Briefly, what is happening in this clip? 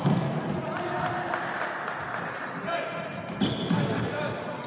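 Basketball game sounds in a gym: a ball dribbled on the hardwood court, with players and spectators shouting and talking.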